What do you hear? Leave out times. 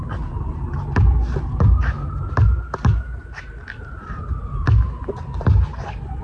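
Basketball bouncing on an outdoor hard court as a player dribbles.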